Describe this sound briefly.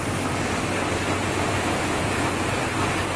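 Automatic 08B roller-chain production line running: steel chain clattering over sprockets and guide rollers between the machines, a dense, steady metallic rattle.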